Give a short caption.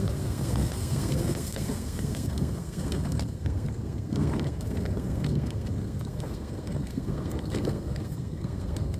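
A car driving over a rough dirt forest track: a steady low rumble of engine and tyres, with scattered knocks and rattles as it goes over the bumps.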